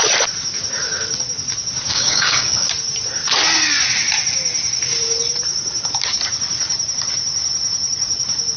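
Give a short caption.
Insects chirring steadily at a high pitch.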